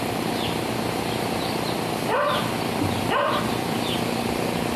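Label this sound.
dog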